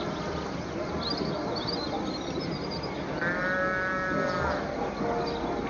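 A single drawn-out, bleat-like animal call lasting just over a second, about halfway through, with scattered short high chirps from birds.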